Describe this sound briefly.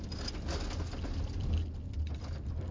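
Inside the cabin of a 2002 Subaru WRX driven hard on a gravel rallycross course. The turbocharged flat-four engine drones, its pitch rising and falling with the throttle, while loose gravel rattles constantly against the underbody and wheel wells.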